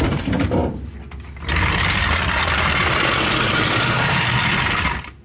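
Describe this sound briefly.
Hydraulic floor jack being let down, lowering the pickup's front end onto its wheel.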